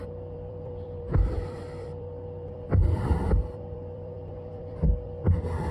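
Embroidery needle popping through thin canvas several times at uneven intervals, each pop followed by a short hiss of cotton floss being drawn through the fabric. A faint steady hum runs underneath.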